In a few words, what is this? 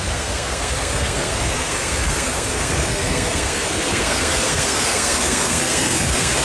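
fountain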